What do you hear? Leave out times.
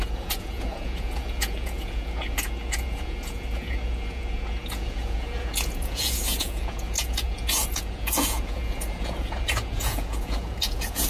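Someone eating from a stainless steel lunch tin: small clicks and clinks of a metal spoon against the tin.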